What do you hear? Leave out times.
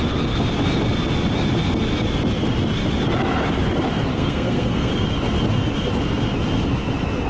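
Seibu 2000 series electric commuter train running at speed, heard from on board: a steady rumble and clatter of wheels on rail under a high whine.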